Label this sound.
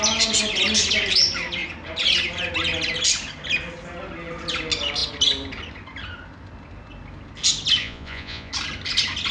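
budgerigar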